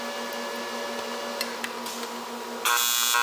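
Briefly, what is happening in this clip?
AC TIG welding arc on aluminum, buzzing steadily as the seam is welded.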